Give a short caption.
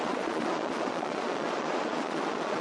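Steady rush of running water, even and unbroken, with a couple of faint clicks.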